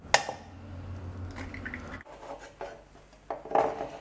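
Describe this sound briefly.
Kitchen knife chopping a red pepper on a plastic cutting board, with sharp knocks of the blade on the board.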